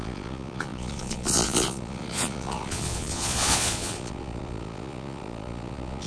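Crunchy biting and chewing of crisp roasted pork hock skin. About three seconds in, a plastic bag crinkles and rustles as a raw pork hock is pulled out of it.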